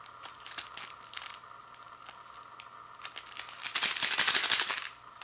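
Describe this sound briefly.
Small clear plastic packet of dried vegetables crinkling in the hands and torn open.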